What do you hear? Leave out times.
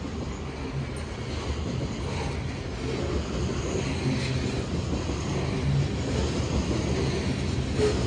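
Covered hopper cars of a freight grain train rolling past close by.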